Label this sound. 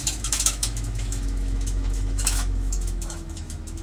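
car engine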